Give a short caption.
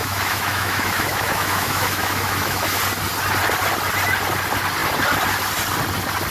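Motorboat under way on open sea: a steady engine drone under rushing water from the hull and wake, with wind buffeting the microphone.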